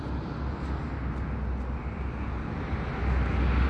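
Steady low rumble and noise of motor-vehicle traffic, with no voice over it, growing a little louder near the end.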